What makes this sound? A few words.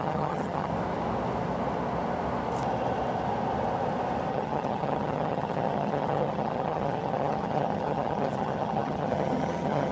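car interior noise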